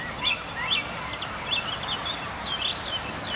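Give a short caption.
Wild birds calling outdoors: many quick high chirps and trills over a steady background hiss.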